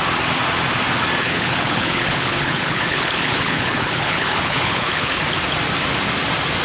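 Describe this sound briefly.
A steady, even hiss of outdoor background noise.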